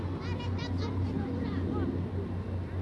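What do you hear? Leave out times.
Children's voices calling out across a football pitch, in short shouts at scattered moments, over a steady low hum.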